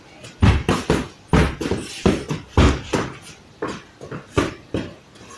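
Boxing gloves hitting a hanging heavy bag in quick combinations of two or three punches. The hardest blows land at about a half, one and a half and two and a half seconds in, and lighter punches follow in the second half.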